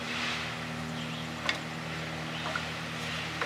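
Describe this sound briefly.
Band saw motor running steadily, with several light knocks as small cedar boxes are set down on the metal saw table.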